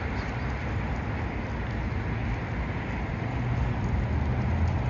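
Steady street-traffic noise from cars on a nearby road, with a low rumble that grows louder in the second half.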